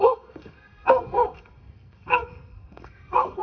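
A dog barking in short, sharp barks: a single bark, then two close together, another single, and a quick run of three near the end.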